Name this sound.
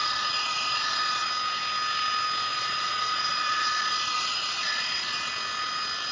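heat gun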